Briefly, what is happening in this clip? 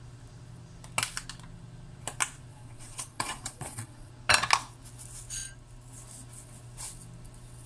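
Dried rosemary shaken from a spice jar into a ceramic bowl of marinade: a scattering of sharp clicks and taps of the jar and a metal spoon against the bowl, with a faint rustle of the falling herb, over a steady low hum.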